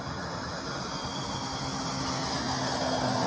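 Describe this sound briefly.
Electric brushless motor and propeller of a 1.4 m Phoenix Tiger Moth RC biplane, a steady whine in a low pass.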